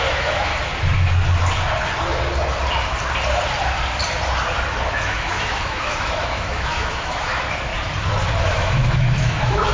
Valenciennes, France - Underground river
The Rhonelle underground river, below the Valenciennes city. Distant sounds of the connected sewers, rejecting dirty water into the river.
24 December, 11:30